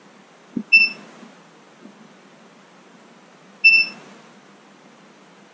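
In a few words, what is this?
multimeter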